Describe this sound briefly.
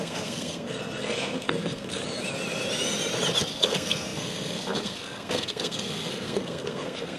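Radio-controlled monster trucks racing on dirt: their electric motors and gearboxes whine, rising in pitch again and again as they accelerate.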